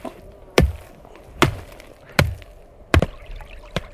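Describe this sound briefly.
Clods of dry, cracked clay soil being pounded and broken into small pieces.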